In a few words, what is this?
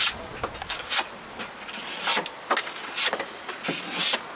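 filler knife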